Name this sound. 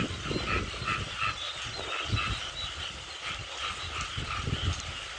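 frog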